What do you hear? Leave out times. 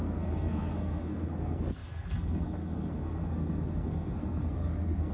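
Inside a Tobu Skytree Line commuter train as it runs along the line: a steady low rumble of motors and wheels on the rails.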